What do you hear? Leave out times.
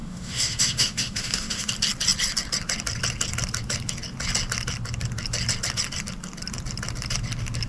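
Small 1000-size spinning reel being wound, a fine rapid ticking and whirring with brief pauses, over a steady low hum.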